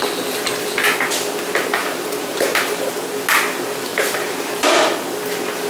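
Spatula scraping cake batter out of a bowl into a paper-lined baking pan: soft scraping and small clicks, then two sharp knocks of the utensil a little over a second apart in the second half, the second one the louder.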